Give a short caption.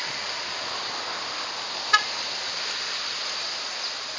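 Twin Pratt & Whitney PT6A turboprop engines of a Beechcraft King Air C90 GTi running at takeoff power as the aircraft rolls away down the runway: a steady, even rushing noise with a faint high whine.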